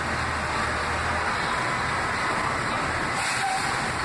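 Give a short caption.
Steady rushing outdoor background noise.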